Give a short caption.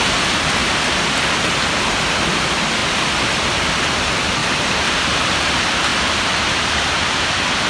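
Rain mixed with hail falling in a steady hiss.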